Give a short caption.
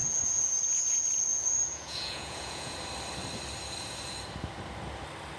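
KiHa 47 diesel railcar train creeping into the platform.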